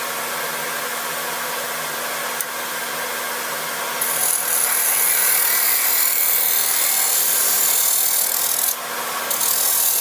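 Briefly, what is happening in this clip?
Gouge cutting the outside of a spinning Siberian elm bowl on a wood lathe.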